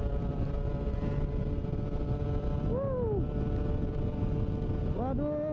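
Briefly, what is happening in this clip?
Yamaha F1ZR's 110 cc two-stroke single-cylinder engine running at steady high revs while cruising at speed, with heavy wind rush on the microphone.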